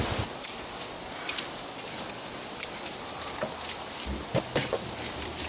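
Scattered light clicks and clinks of hand work under a motorcycle engine during an oil drain, with a quick cluster of them near the end.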